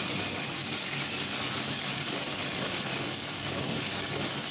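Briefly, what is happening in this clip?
Robotic arc welding torch running a continuous weld: a steady crackling, sizzling hiss of the arc, with a low steady hum underneath.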